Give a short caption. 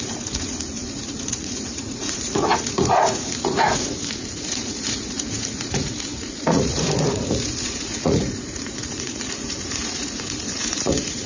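Bacon and sliced mushrooms sizzling in a nonstick frying pan, a steady hiss.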